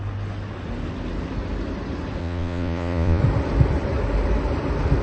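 Paint extractor fan running just after being switched on, a steady hum with a steady tone that sets in about half a second in. Gusty low rumble builds in the second half.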